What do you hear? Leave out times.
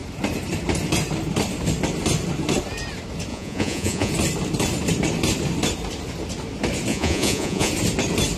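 Indian Railways passenger coaches rolling past as the train departs, their wheels clattering over the rail joints with a steady run of sharp clicks over a low rumble. The clatter grows gradually louder as the train picks up speed.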